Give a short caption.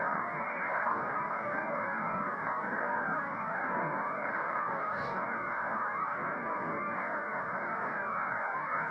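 HF single-sideband receiver audio on the 40-metre band through a Heil PRAS equalizer and speaker: steady static hiss with weak, garbled voices buried in the noise, too faint to make out, as the receiver is tuned across the band.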